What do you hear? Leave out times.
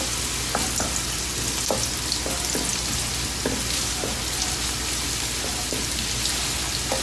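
Sliced ginger and garlic sizzling in oil in a stone-coated wok, sautéed until golden while a wooden spatula stirs and scrapes through them. A steady sizzle with scattered sharp clicks.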